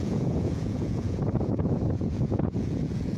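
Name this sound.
wind and waves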